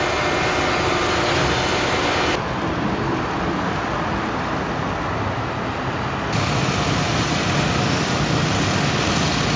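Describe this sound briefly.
Heavy construction machinery and truck traffic in a string of short clips that change abruptly from one to the next: a motor grader working the roadbed, a concrete pour beside a mixer truck, and dump trucks at an asphalt paver.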